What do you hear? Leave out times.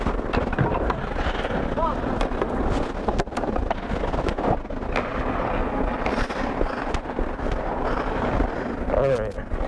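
Distorted rumble and rustle from a body-worn Bluetooth microphone on a hockey goalie, with sharp clicks and knocks from sticks, pucks and skates on the ice.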